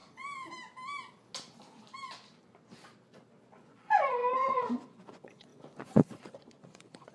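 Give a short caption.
A dog whining in high squeals while it plays with a fleece rope toy.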